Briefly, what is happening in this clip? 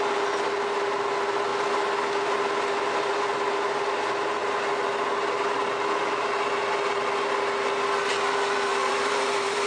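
Steady machinery drone from a fishing vessel, with a constant pitched hum that does not change.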